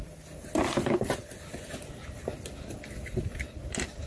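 Hard clatter and clicks of small tools and plastic tracker parts being handled and set down, with a short burst of rattling about a second in and a few single clicks after, over a steady low wind rumble.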